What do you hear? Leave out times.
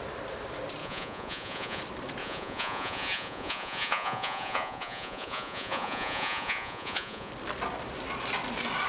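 Food sizzling on a flat-top griddle.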